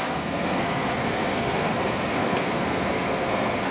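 Steady rushing noise of a commercial kitchen's ventilation hood and lit gas burners, with a light click or two of metal tongs.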